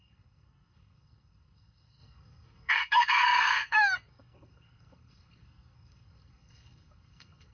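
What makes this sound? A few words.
rooster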